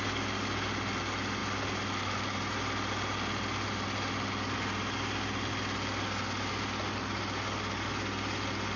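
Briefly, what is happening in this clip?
A heavy diesel engine idling steadily, with an even low hum that does not change.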